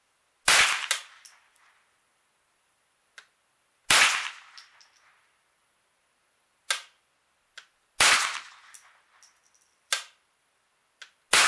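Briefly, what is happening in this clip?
Henry AR-7 Survival Rifle, a take-down .22 LR, firing single shots at a slow, even pace.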